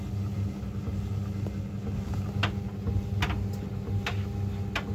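Tumble dryer running with a steady motor hum, a teddy bear tumbling in the drum. From about halfway, sharp light knocks come a little more than once a second as the load turns.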